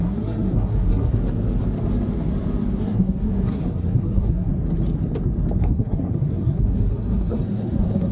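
Four-wheel-drive vehicle driving on a gravel forest track, heard from inside the cab: steady engine drone and tyre rumble, with a few sharp knocks from bumps and stones.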